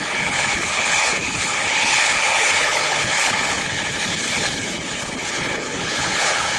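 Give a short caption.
The four Pratt & Whitney F117 turbofans of a Boeing C-17A Globemaster III at taxi power as it turns onto the runway to line up.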